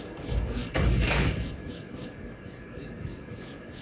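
Broad-tip marker scrubbing on paper in quick strokes, about four a second. A dull knock, struck twice in quick succession about a second in, is the loudest sound.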